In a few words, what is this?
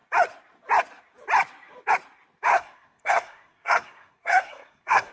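dog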